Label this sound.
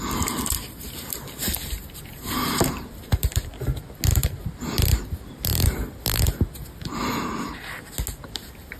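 watch bezel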